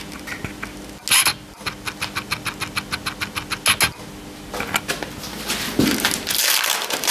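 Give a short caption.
Plastic packaging crinkling and tearing as a small parcel is unwrapped by hand: a padded plastic pouch, foam wrap and a clear plastic bag.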